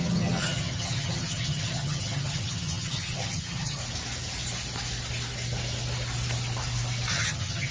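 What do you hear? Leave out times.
Model train running on a train table: a steady low hum.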